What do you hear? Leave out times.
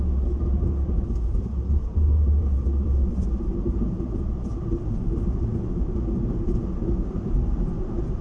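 Steady low rumble of tyre and engine noise inside a moving car.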